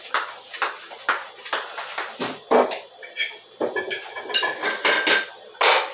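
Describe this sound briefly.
Kitchen clatter: containers and dishes being picked up and set down, a run of scattered knocks and clinks.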